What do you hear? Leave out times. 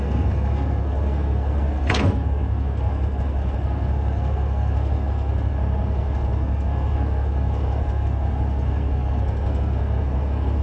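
Logging yarder's diesel engine idling steadily.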